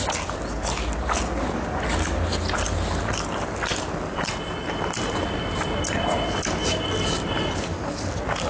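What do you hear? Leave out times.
Close-miked eating sounds: two people chewing mouthfuls of rice and spicy chicken kasha eaten by hand, with many small wet clicks and smacks throughout.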